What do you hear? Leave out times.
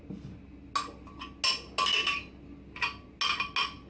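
A metal spoon scraping and clinking against the inside of a blender jar as thick batter is scooped out, a run of short sharp clinks.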